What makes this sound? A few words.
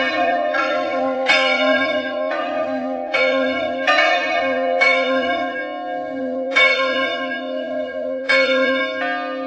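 church bells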